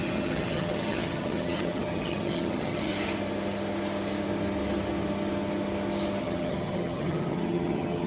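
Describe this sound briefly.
Motor-driven screw oil expeller running under load with a steady hum, pressing sacha inchi seeds into oil and press cake.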